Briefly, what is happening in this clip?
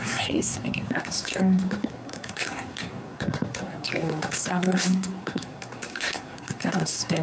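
Computer keyboard typing, with keystrokes coming in quick, uneven runs.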